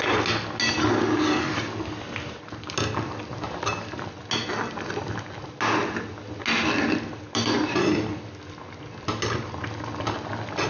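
Slotted spatula stirring penne through thick white sauce in a pan, a soft wet scraping broken by a dozen or so sharp knocks of the utensil against the pan.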